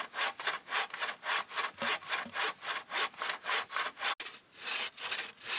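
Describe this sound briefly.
Hand frame saw cutting through a wooden branch and a bamboo pole in quick, even back-and-forth strokes.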